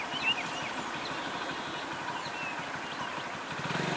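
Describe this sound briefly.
Outdoor roadside ambience with short bird chirps over a steady background.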